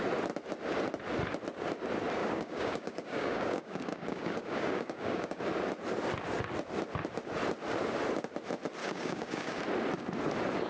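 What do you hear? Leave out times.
Fireworks display: a dense, continuous run of aerial shell bursts and crackling.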